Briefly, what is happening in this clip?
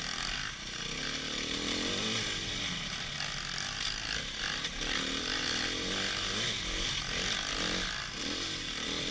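Dirt bike engine running on a forest single-track, its pitch rising and falling as the throttle is worked, over wind and rattle noise on the mounted camera.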